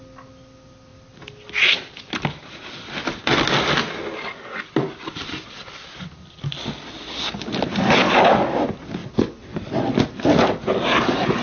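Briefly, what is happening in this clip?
Woven bamboo picnic basket and plastic storage containers being handled.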